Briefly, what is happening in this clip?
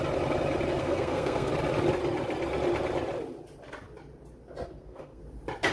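Brother LX3817 electric sewing machine running steadily, stitching through twill fabric.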